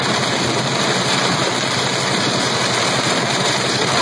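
Heavy monsoon rain and wet road noise heard from inside a moving car's cabin, a steady hiss over the low hum of the engine.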